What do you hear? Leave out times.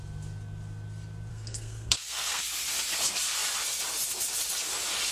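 Compressed-air blow gun blowing solvent off a cleaned steel front spindle.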